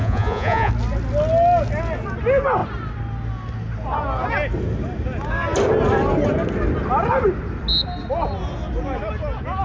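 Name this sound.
shouting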